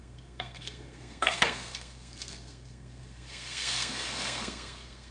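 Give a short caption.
Metal clinks and knocks from a bottle jack and steel foot pads being handled under a surface grinder.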